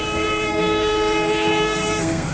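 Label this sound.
train horn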